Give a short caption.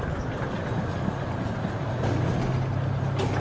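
Small zoo train running along its track: a steady low engine hum that swells and eases, with the rumble and rattle of the open passenger cars rolling on the rails and a few sharp wheel clicks.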